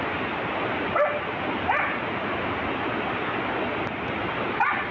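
Hunting dogs yelping in the undergrowth: four short, sharp, rising yelps, two in the first half and two near the end, over a steady hiss. The dogs are giving tongue where the hunter thinks they have found the wild boar.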